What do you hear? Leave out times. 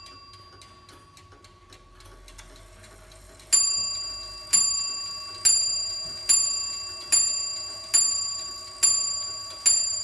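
Frisian stoelschippertje wall clock, circa 1800: its verge movement with short fixed pendulum ticking faintly and fast.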